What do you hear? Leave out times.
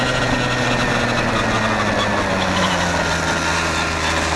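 Small gasoline scooter engine running while riding, purring after its carburettor jets were bored out and cleaned.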